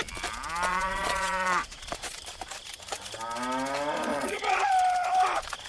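A cow mooing: two long moos, the second starting about three seconds in and ending on a higher held note.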